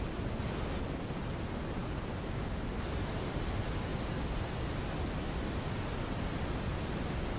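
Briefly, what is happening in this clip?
Brown noise: a steady, featureless rushing hiss weighted toward the low end, with little high treble.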